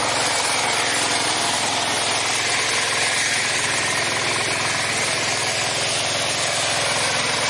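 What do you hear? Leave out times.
Small air-cooled single-cylinder diesel engine of a walk-behind maize harvester running steadily with a knocking chug, its tone shifting a couple of times as the machine works.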